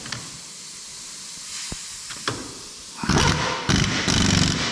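Pneumatic impact wrench hammering in four short bursts near the end, tightening the top-mount nut on a car's front strut with a red coil spring, after a few light clicks as the socket is fitted on.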